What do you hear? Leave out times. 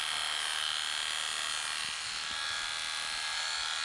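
Corded electric dog clipper with a 7 mm guard comb buzzing steadily as it shaves a small dog's coat short.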